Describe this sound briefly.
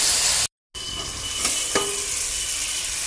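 Ridge gourd and potato pieces sizzling as they fry in oil in a steel wok, a steady hiss.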